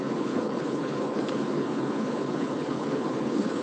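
Steady low background hum of room noise, with a faint steady high tone over it.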